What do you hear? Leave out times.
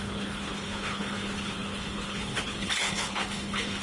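Pencil hatching on a pine board.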